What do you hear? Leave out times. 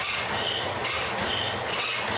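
A Marvel power hacksaw and a Harbor Freight metal-cutting bandsaw both running, cutting half-inch stainless steel bar dry, without lubrication.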